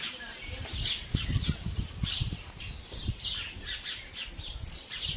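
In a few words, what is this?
bird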